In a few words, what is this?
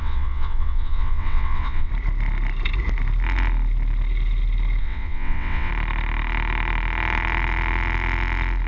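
motorcycle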